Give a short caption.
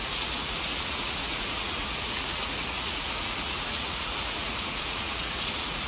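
Steady rain with faint scattered drop ticks, a recorded rain track used as the cover sound over subliminal affirmations.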